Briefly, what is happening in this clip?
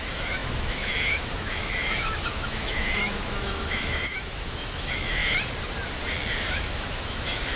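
Field recording of birds calling.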